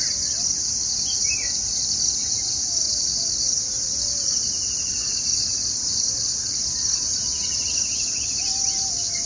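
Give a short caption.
Bulbul nestlings chirping rapidly as they beg in two bouts, over a steady high drone of insects.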